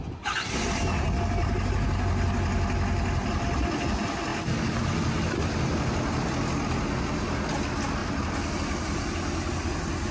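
A lifted pickup truck's engine starting about half a second in, running loudest just after it catches and then settling into a steady idle. A single sharp knock sounds near the middle.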